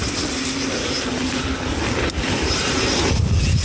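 Mountain bike rolling down a dirt trail, with a steady rush of wind rumbling on the microphone and the tyres running over the ground.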